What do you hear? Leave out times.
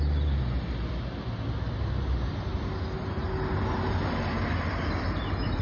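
A car passing on the road.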